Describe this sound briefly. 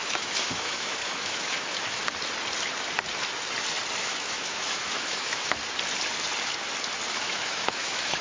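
Steady rain pattering on forest foliage, a dense hiss full of separate drop ticks.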